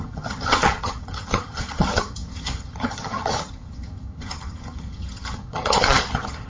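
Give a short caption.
Packaging of a hockey-card blaster box being opened and its card packs torn open: irregular crinkling and tearing of wrapper and cardboard, in uneven bursts.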